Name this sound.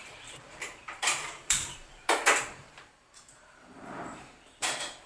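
kitchen utensils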